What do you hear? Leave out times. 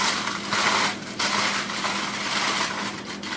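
Aluminium foil crinkling and rustling in repeated bursts as hands fold and crumple it around whole sweet potatoes, over a low steady hum.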